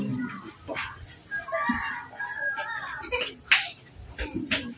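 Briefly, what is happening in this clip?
Indistinct voices in the background, with a bird's call among them.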